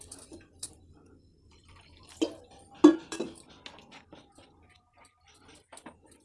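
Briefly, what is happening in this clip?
Wooden spatula scraping and tapping in a nonstick pan as a thick ground masala paste is stirred and cooked down, with scattered soft wet clicks.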